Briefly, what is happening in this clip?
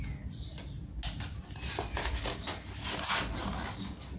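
Sandpaper being handled and clamped onto the orbital sander's pad: paper rustling and sharp plastic and metal clicks.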